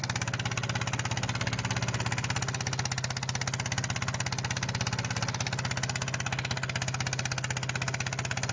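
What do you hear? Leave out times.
Small red ride-on mini tractor's engine running steadily under load as it pulls a disc plough through wet soil.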